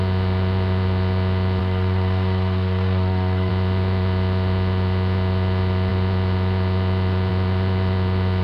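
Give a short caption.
Steady electrical mains hum on the audio feed: a low, unchanging buzz with many evenly spaced overtones and no other sound.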